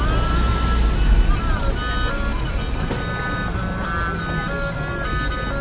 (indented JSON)
{
  "title": "Passanten, Schritte, chinesische Musik - Passanten, Schritte, chinesische Geige",
  "description": "älterer chinese spielt auf der 2-saitigen chinesischen geige. leise, aber der klang setzt sich durch gegen strassenlärm und weihnachtsrummel. der mann wärmt sich nach einer minute die finger. sagt: china. und: kalt. 2 euro für die vorstellung.",
  "latitude": "52.52",
  "longitude": "13.39",
  "altitude": "29",
  "timezone": "GMT+1"
}